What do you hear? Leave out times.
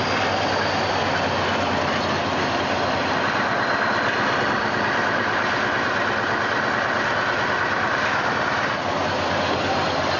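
Scania R500's V8 diesel with an open straight-pipe exhaust, running low and steady as the truck rolls slowly past.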